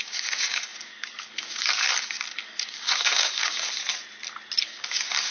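US dollar bills rustling and crinkling as they are handled and sorted by hand, in quick irregular flicks and snaps of paper currency.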